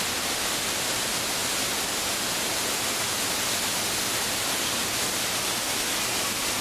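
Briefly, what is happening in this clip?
Trümmelbach Falls, a glacier-fed waterfall pouring down inside the mountain, making a loud, steady rush of water in the enclosed rock gorge.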